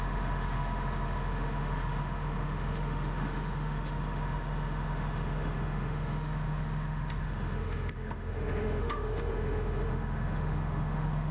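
Tractor engine idling steadily, with a few light clicks and knocks of metal as a seed-drill row marker is folded up by hand.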